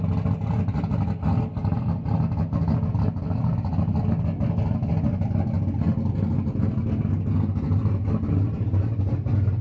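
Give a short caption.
Big turbocharged V8 in a classic Chevrolet Nova running at a loud, steady idle.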